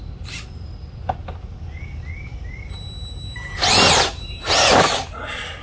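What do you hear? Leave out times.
Cordless drill-driver driving screws into a metal mast bracket on a wooden fence post. It runs in short bursts.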